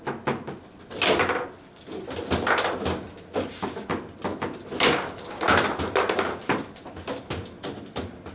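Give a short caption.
Table football in play: sharp knocks and clacks of the ball and rods against the plastic figures and the table, coming in irregular bursts.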